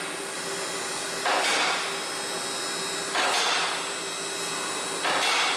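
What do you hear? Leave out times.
Hunter scissor lift raising a car: a steady hum from the lift's drive.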